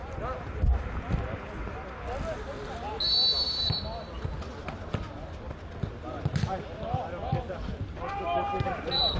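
A football kicked on artificial turf: a sharp thud about a second in, then more kicks, while players shout across the pitch. A shrill whistle blast sounds between about three and four seconds in, and a shorter one near the end.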